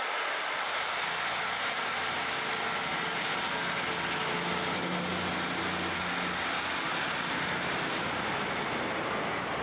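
Class 150 Sprinter diesel multiple unit pulling out of a platform, its underfloor Cummins diesel engines running under power with a steady high whine above the engine note. The sound changes abruptly near the end.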